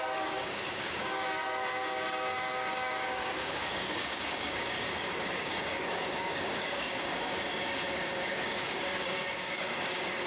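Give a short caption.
Lead diesel locomotive's multi-chime air horn sounding a series of long and short blasts for the grade crossing as the freight approaches, while the locomotives rumble past.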